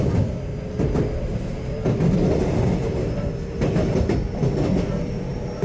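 Inside a moving electric train: the steady rumble of wheels on the rails with irregular clicks and knocks over rail joints, and a faint steady hum. A sharp knock comes near the end.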